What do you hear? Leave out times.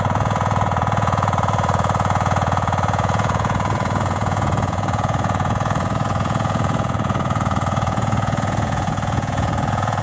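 5.5 hp diesel power weeder engine running steadily as its rotary tines till dry soil.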